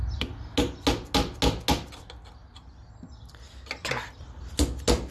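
Sharp metal taps of a hammer on a punch, knocking the old front seal out of a Chevy 454 timing cover clamped in a vise: a quick run of about five strikes about half a second in, then a few more near the end.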